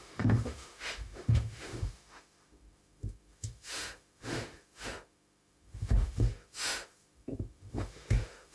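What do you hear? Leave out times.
A hand carving tool cutting into wood: a series of short, irregular scraping strokes, with a few soft knocks in between.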